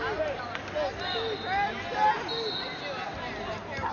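Overlapping voices of spectators in a large hall, a steady background of chatter and calls, with two short high-pitched steady tones partway through.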